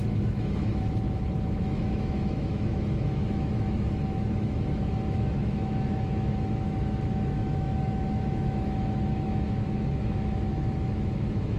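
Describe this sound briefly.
Boeing 777-300ER cabin noise: a steady, loud roar of the GE90 engines and airflow.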